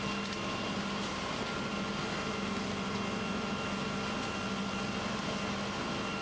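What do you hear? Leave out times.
Rotary-type garbage truck running its compaction cycle: a steady engine and hydraulic drone as the rotating plate sweeps bags of waste into the body, with occasional knocks and crunches from the waste.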